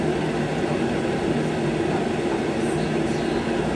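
A steady, low mechanical drone at an even level.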